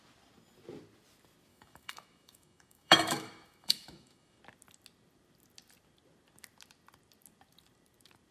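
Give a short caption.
Silicone spatula scraping thick pumpkin puree from one glass bowl into beaten eggs in another.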